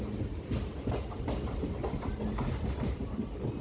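MEMU electric passenger train running along the track: a steady rumble from the coaches with irregular clacks as the wheels pass over rail joints.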